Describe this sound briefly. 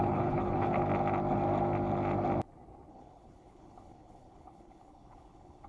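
Small skiff's outboard motor running with the boat under way.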